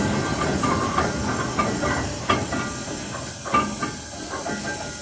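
Steam crane working: a steady hiss of steam with a few sharp metallic clanks in the middle, growing quieter toward the end.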